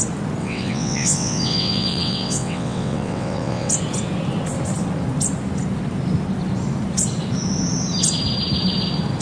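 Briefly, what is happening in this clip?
Birds chirping.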